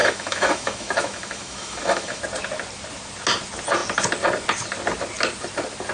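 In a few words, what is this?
nuts and washers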